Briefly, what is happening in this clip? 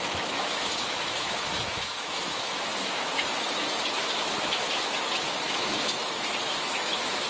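Heavy rain falling steadily in a summer rainstorm, with many sharp ticks of individual drops striking close by.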